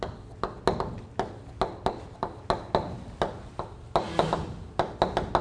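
Chalk writing on a blackboard: a quick series of sharp taps, about three a second, as letters are struck out, with a short scratchy stroke about four and a half seconds in.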